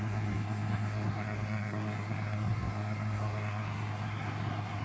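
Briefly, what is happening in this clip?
Freightliner M2 tow truck's engine idling steadily.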